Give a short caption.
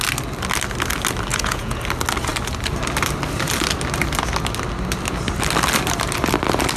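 Plastic chip bags crinkling and crackling as they are handled and pulled off a wire store rack, in irregular sharp bursts over a low steady background hum.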